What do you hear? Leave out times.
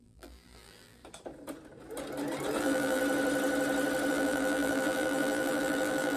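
Electric domestic sewing machine stitching a seam on stretch leggings fabric. After a few light clicks.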